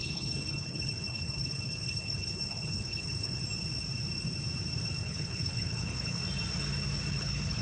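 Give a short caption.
A steady high-pitched whine that holds one pitch without a break, over a continuous low rumble.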